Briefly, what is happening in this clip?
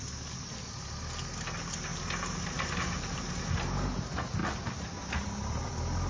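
JCB backhoe loader's diesel engine running and repeatedly revving up and dropping back as it works, pushing earth. Scattered sharp knocks and clanks are heard over it.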